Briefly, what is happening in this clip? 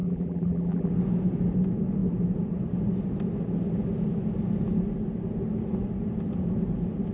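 Steady road and tyre noise inside a moving car's cabin, a constant low drone.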